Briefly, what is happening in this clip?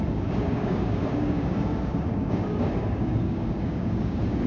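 Heavy trucks rolling over the steel ferry loading ramp, a steady low rumble.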